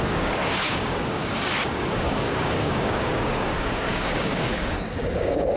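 Sea water rushing and washing in a steady roar of surf, with two louder surges about one and two seconds in. Near the end the sound changes and a short low hoot-like tone comes in.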